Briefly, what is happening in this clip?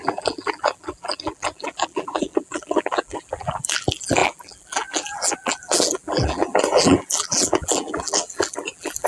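Close-up chewing and wet mouth smacks of someone eating rice and curry by hand, with fingers squishing food on the plate.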